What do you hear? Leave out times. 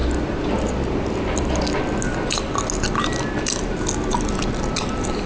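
Close-miked mouth sounds of a person biting into and chewing soft mochi cakes, with many short sharp clicks throughout.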